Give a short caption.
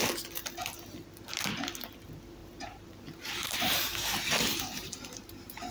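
Plastic wrapper of a pack of chocolate-filled sandwich biscuits crinkling as it is handled, in short, uneven bursts with a few sharp crackles.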